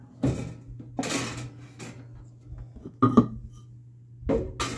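Small craft supplies being handled and set down on a work table: a few separate clinks, knocks and scrapes, with a sharp click a little past three seconds in.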